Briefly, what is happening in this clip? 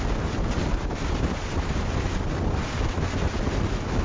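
Steady wind noise buffeting the microphone of a camera on a motorcycle travelling at highway speed, with a low rumble beneath it.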